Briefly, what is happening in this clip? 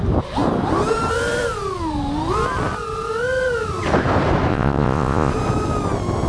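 FPV quadcopter's brushless motors and propellers whining, the pitch rising and falling with the throttle.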